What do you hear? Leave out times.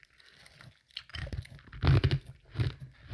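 Semi-melted ice being chewed close to the microphone, with medium-soft crunches in quick bursts.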